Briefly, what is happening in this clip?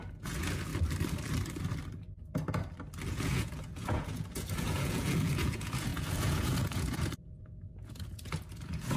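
Frozen cauliflower florets clicking and knocking as they are dropped one by one into an empty nonstick pot, with the plastic bag of frozen vegetables rustling and crinkling.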